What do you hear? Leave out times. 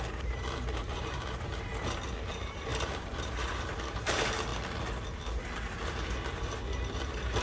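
Wire shopping cart rattling and clicking as it is pushed over a smooth concrete floor.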